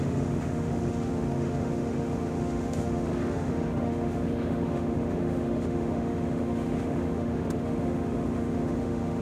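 Truck engine idling: a steady, even hum that does not change.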